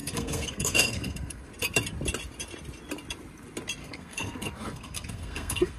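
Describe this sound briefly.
Glass globe and metal frame of a gas lantern clinking and rattling as they are handled and fitted back together, a scatter of light knocks with a few sharper clinks.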